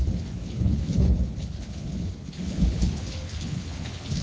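Thunder rumbling low, swelling about a second in and again near three seconds, over steady heavy rain.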